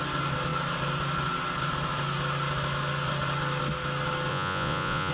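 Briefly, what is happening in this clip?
Pressure washer engine running steadily, with an even hiss of water spray over it.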